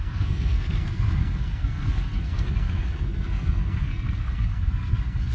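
Inside the cabin of a 2014 Ford Edge crawling over a muddy track: a steady low engine and road rumble with a faint hiss above it, and one short click near the end.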